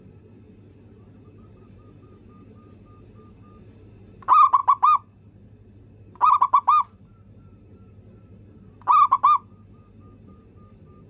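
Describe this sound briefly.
Zebra dove (perkutut) cooing.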